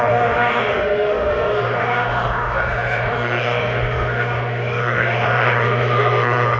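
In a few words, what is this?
powered parachute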